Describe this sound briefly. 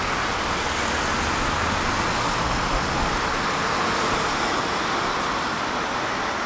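City road traffic running steadily, a continuous wash of passing vehicles.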